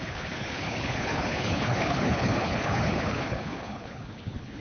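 Surf washing onto a sandy beach: a wave swells up about half a second in and fades away near the end. Wind rumbles on the microphone throughout.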